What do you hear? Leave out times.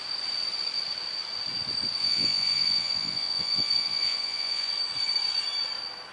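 Passenger train behind a class 754 'Nurek' diesel-electric locomotive rolling slowly, its wheels giving a steady high-pitched squeal.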